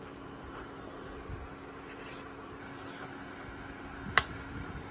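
Chef's knife trimming fat from raw chicken thighs on a bamboo cutting board: soft scraping and rubbing of the blade, with one sharp knock of the knife on the board about four seconds in. A faint steady hum runs underneath.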